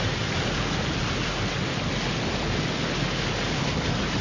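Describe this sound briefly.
Steady rush of seawater churning past a moving boat's hull, with wind buffeting the microphone.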